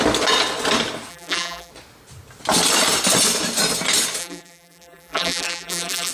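Metal kitchen utensils clinking and rattling against each other as they are set into a cardboard box, in three spells of clatter with short pauses about one and four seconds in.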